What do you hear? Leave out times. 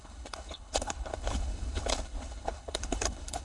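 Typing on a computer keyboard: a run of irregular key clicks.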